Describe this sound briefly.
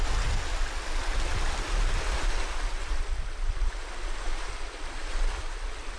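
Wind buffeting the microphone in uneven gusts, over the steady rush of a small creek.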